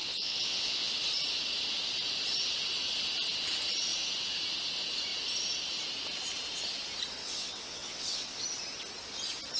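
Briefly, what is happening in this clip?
Small birds chirping.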